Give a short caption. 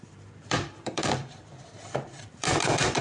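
Scattered knocks and taps of kitchen utensils against a mixing bowl as powdered sugar is tipped onto creamed butter.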